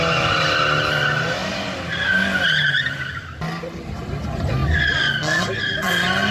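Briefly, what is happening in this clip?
Cars sliding around a cone course: tyres squealing and engines revving up and down.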